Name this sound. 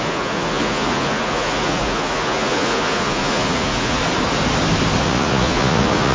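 ocean waves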